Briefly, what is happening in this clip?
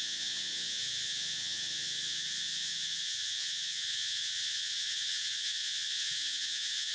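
Steady, high-pitched insect chorus of crickets in the forest.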